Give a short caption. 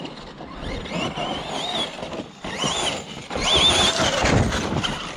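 Electric RC truck running hard on battery power: a high motor whine that rises and falls again and again with the throttle, mixed with short knocks and scuffs from the truck on the ground.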